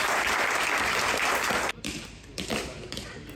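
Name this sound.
boot stamping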